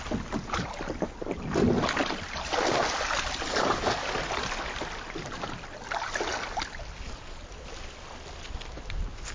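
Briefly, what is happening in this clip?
Shallow water splashing and sloshing in irregular surges around an inflatable dinghy and a person wading beside it.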